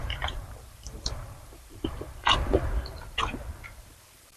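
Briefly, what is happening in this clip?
Close-miked chewing and mouth sounds from eating goat-head meat wrapped in lettuce, with scattered small crunches and clicks.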